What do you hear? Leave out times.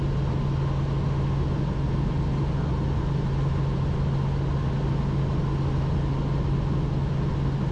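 Helicopter in flight: a loud, steady drone of engine and rotor with a strong low hum, unchanging throughout.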